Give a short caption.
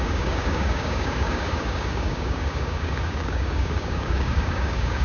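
Fast muddy floodwater rushing and churning across a road and through grass, with rain falling. A steady low rumble runs underneath.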